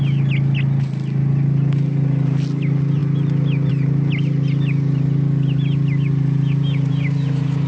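Young Barred Rock, Rhode Island Red and sex-link chickens peeping: many short, falling, high peeps, several a second. They sound over a loud, steady low mechanical hum, which is the loudest sound throughout.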